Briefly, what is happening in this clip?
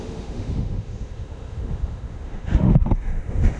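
Wind buffeting the microphone over choppy sea water washing and splashing close below.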